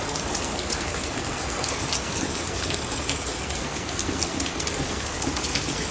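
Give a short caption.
Hard rain falling steadily, a dense hiss of countless drops ticking on hard surfaces, with no thunder.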